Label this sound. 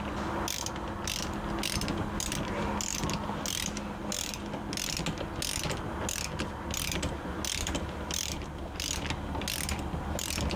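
ratchet wrench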